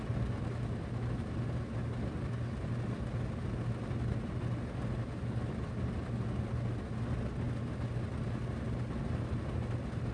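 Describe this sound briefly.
Miller packaged air conditioner running, heard through a duct register: a steady rush of moving air over a constant low hum from the unit's motors.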